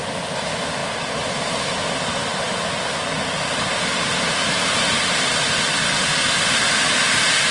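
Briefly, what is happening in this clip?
CLAAS Lexion 7500 Terra-Trac combine harvesting corn: its Mercedes-Benz OM470 six-cylinder diesel running under load, mixed with the steady whir and whine of the threshing machinery.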